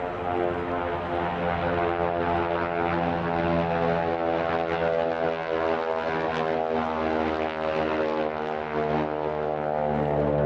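Single-engine propeller plane flying past, a loud steady engine drone whose pitch drops slightly near the end.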